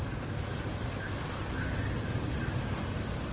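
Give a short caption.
Crickets chirping in a steady, high, fast-pulsing trill.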